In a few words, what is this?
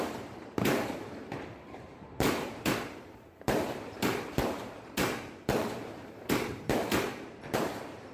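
fireworks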